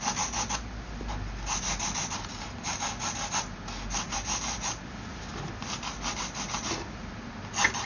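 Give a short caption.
Pencil scratching on drawing paper as a cube is sketched, in short runs of quick strokes with brief pauses between.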